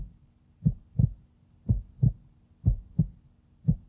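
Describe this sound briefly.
A slow heartbeat.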